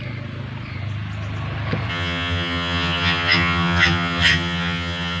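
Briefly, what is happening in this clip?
Metal spoon clinking against a ceramic plate.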